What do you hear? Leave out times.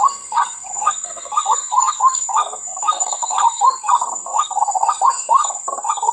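White-breasted waterhen (ruak-ruak) calls.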